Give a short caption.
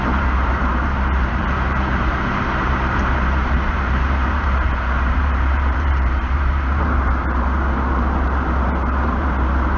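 Mazda Roadster (MX-5) exhaust note while climbing a mountain road at a steady throttle, over tyre and road noise.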